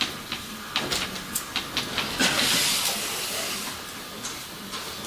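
Writing on a board: a run of sharp taps and short scrapes, with a longer scratching stroke about two and a half seconds in.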